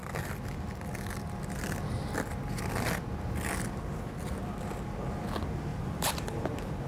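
Stretch athletic tape (Powerflex) being pulled off the roll and wrapped around a foot: several short rasping peels over a steady low hum.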